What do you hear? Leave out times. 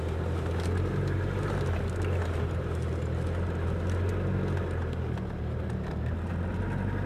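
Car driving along a road, heard from inside the cabin: a steady low engine drone with road noise.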